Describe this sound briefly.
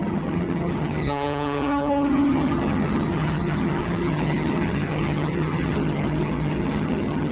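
KAI diesel locomotive hauling a passenger train into a station platform, its rumble growing louder as it approaches.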